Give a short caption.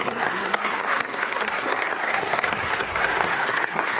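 A theatre audience applauding, a dense and steady sound of many hands clapping.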